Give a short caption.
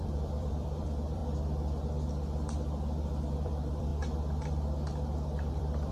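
Steady low background hum.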